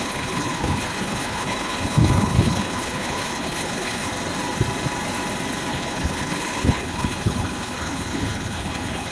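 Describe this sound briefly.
Small motorcycle engine running at low road speed, with a thin steady whine over its hum.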